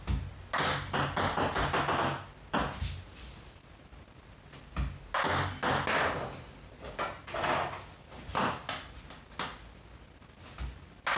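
Table tennis ball clicking in quick runs of sharp taps as topspin serves are practised: paddle strikes and the ball bouncing on the table, coming in several bursts with short pauses between.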